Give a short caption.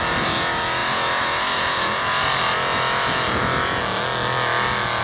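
Open-exhaust engine of a Ford mud truck running hard at high revs through a mud pit, with a few sudden breaks where the sound drops out briefly and picks back up.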